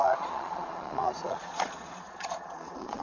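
Steady cabin noise inside a Ford patrol car, with a few sharp clicks and two brief snatches of a voice.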